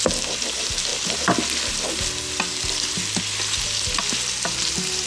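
Diced onion, carrot and garlic sizzling as they sauté in an Instant Pot's inner pot, stirred with a wooden spoon that knocks sharply against the pot about five times.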